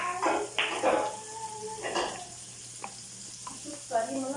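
Wooden spoon stirring and scraping through crab pieces and squash chunks in a wok of simmering coconut-milk sauce, over a steady sizzling hiss. There are several separate strokes, some with a brief squeak of the spoon on the pan.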